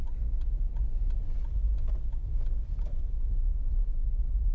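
Car interior road noise while driving slowly: a steady low rumble of engine and tyres heard from inside the cabin, with a few faint ticks.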